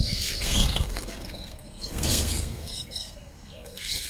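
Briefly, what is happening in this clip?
A flock of Eurasian siskins at seed feeders: repeated bursts of wing flapping as birds fly in and out.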